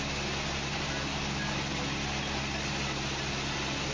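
Steady mechanical hum with an even hiss, as of a motor running without a break.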